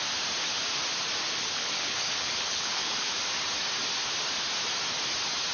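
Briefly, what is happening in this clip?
Rows of thread braiding machines running together, their bobbin carriers whirling around the tracks: a loud, steady, even din, strongest in the upper range, with no distinct rhythm.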